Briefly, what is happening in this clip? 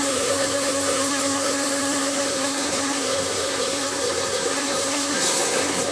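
Electric pressure washer's motor and pump running with a steady hum, water hissing out of the spray lance onto the air conditioner's coil.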